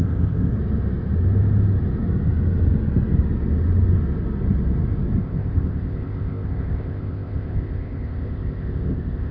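Mercedes-Benz S65 AMG's 6.0-litre twin-turbo V12 running at low revs near idle, heard from inside the cabin, a steady low rumble. The engine note swells and rises briefly right at the start, then settles.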